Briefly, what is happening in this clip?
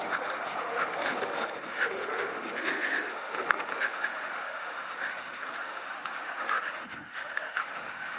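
Electric mountain bike rolling over a dirt singletrack: knobby tyres on packed dirt and loose stones, with steady small clicks and rattles from the bike as it goes over bumps.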